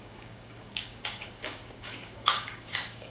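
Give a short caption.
Close-up mouth sounds of someone eating with her fingers.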